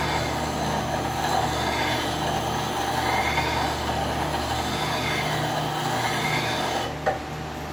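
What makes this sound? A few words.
sharpener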